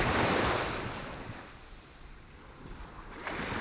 San Juan Playa, Alicante, Spain - (04 BI) San Juan Beach
Binaural recording of waves at San Juan Beach.
Recorded with Soundman OKM on Zoom H2n
Alacant / Alicante, Comunitat Valenciana, España